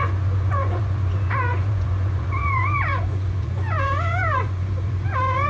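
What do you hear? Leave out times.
Newborn Labrador Retriever puppy crying in a string of high, squeaky, kitten-like calls.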